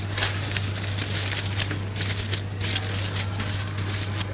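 Aluminium foil crinkling in irregular crackles as it is crumpled and rolled tightly around a stuffed roast, over a steady low hum.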